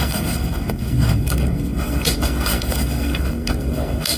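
Rustling of a plastic protective coverall and a life jacket being put on and fastened, with two sharp clicks about two seconds apart, the second the loudest, as of the jacket's buckles snapping shut. A steady low hum runs underneath.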